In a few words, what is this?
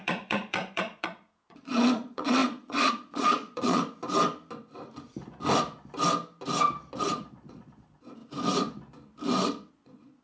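rasp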